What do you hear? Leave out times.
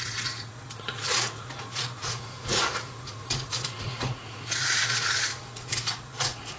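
Broken tortilla-chip pieces dropped into a small metal baking pan and pressed down by hand: light clicks and a few short, dry crackles of the crisp chips. A faint, steady low hum runs underneath.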